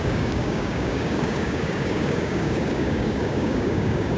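Wind rumbling steadily on the microphone over the even wash of surf.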